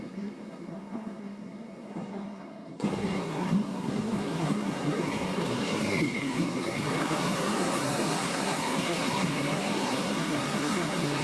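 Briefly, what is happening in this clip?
Renfe Cercanías Civia electric commuter train moving through the platform, its traction motors whining and rising in pitch as it gathers speed.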